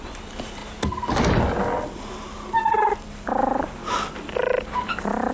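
A dull thunk about a second in, then a run of five or six short, squeaky bird-like calls.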